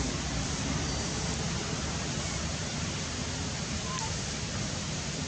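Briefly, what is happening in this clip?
A steady, even rushing noise.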